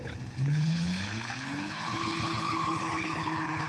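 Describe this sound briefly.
BMW 320 E46 engine revving hard while the car does donuts, tyres spinning and skidding across the pavement.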